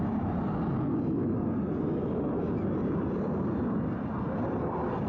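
Steady jet engine noise from F-16 Fighting Falcon fighter jets in flight, a dense rumble with no break.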